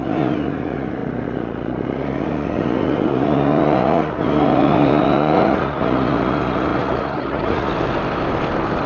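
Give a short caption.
Triumph America's 865cc parallel-twin engine pulling away hard from a stop, its pitch rising through first gear.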